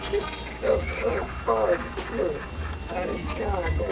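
People talking quietly, too faint to make out words, over a low steady rumble.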